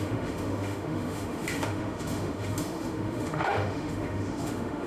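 Close-miked eating of crispy pata kare-kare by hand: wet chewing and mouth sounds with a few short clicks, one louder click about three and a half seconds in, over a steady low hum.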